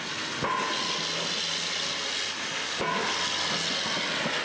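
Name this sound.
pavement breaker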